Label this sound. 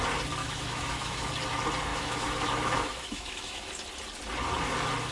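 drain pump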